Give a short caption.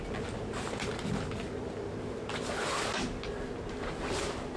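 Camping gear being packed by hand: nylon bags and a folded pad rustling and scraping, with several soft knocks as items are set down on a wooden floor.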